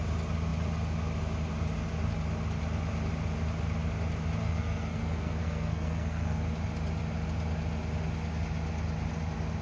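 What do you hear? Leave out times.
New Holland combine harvester's diesel engine running steadily under load while it harvests wheat, with a low even hum.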